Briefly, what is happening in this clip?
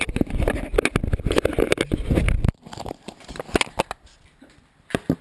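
Handling noise from a hand-held video camera being moved and set down.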